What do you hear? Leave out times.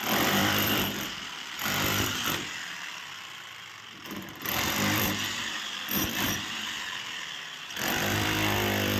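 A handheld electric power tool working a brick wall, cutting the chase for water pipes.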